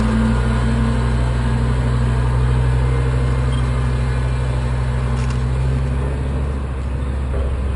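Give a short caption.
Diesel engine of an articulated dump truck working hard while it tips a load of sand.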